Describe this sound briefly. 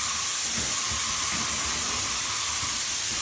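Airless paint spray gun on an extension pole hissing loudly as it sprays a mist coat onto new plaster.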